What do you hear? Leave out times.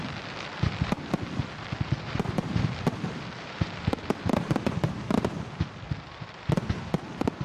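Fireworks display: a rapid, near-constant barrage of aerial shell bursts and bangs over a continuous crackle.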